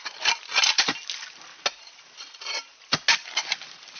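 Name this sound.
root chopping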